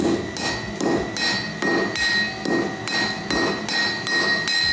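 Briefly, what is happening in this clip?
A blacksmith's hand hammer and a striker's sledgehammer taking turns on a hot steel bar on the anvil to forge it down.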